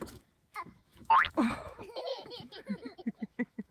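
A small child's sharp rising squeal about a second in, followed by laughter that ends in a quick run of short 'ha-ha' laughs.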